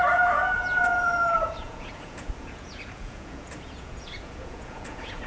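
Kencana rooster, a homegrown Ameraucana × Barred Rock hybrid, crowing once: a drawn-out crow held on a steady pitch that ends just under one and a half seconds in. Faint high chirps follow.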